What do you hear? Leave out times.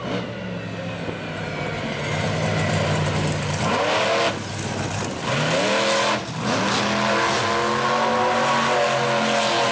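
Monster truck engines at full throttle during drag-strip runs, revving hard, with the pitch climbing and falling several times and dropping off briefly now and then.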